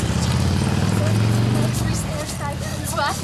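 A motor vehicle's engine passing close by, swelling to its loudest about a second in and then easing off, while people's voices talk and call out over it.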